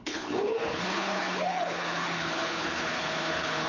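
Countertop blender switched on suddenly just after the start and running steadily at speed, blending a thick shake of ice cream, milk and frozen strawberries.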